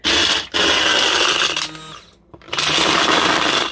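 Electric blender grinding peanuts into homemade peanut butter, switched on in three short bursts with brief stops between them. The middle burst winds down as the motor is switched off.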